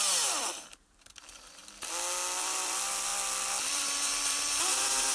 electric drill various speeds
power, tool, machine